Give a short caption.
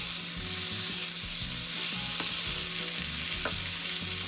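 Food sizzling in a hot frying pan as it is stir-fried, with occasional light clicks.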